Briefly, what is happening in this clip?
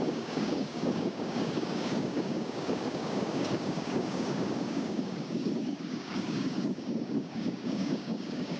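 Wind buffeting the microphone over the splash and rush of water against the hull of a moving boat at sea, a steady loud rushing noise.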